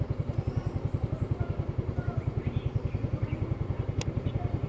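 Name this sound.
engine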